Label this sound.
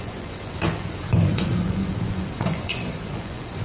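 utility knife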